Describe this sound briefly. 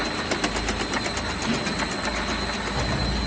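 Automatic piston filling and screw capping machine for motor oil running.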